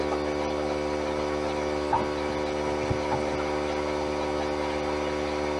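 Steady electrical hum, with a few faint knocks from hands handling parts, the clearest about one and a half seconds in.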